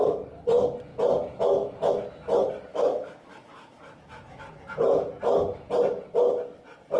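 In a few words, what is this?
dog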